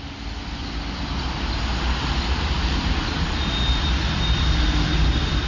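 Distant city traffic: a steady low hum of cars on the streets below, starting abruptly. A faint, thin, high steady tone joins about three seconds in.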